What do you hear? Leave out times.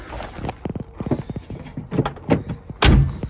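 Footsteps and knocks around a steel car-trailer deck.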